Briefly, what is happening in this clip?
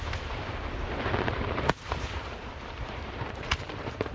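Closing barrage of an aerial fireworks show by Lieto Carmine e Figli.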